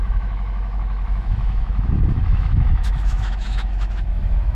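Wind buffeting the microphone as a steady low rumble that swells in gusts. A brief burst of clicking and rustling comes about three seconds in.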